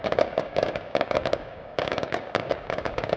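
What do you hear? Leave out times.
Fireworks display in a dense barrage: many overlapping bangs and crackles from bursting aerial shells.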